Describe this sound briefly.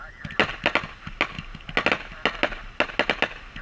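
Fireworks going off.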